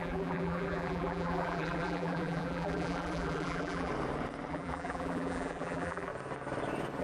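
Helicopter overhead: a steady, loud rotor drone that dips briefly about four and a half seconds in.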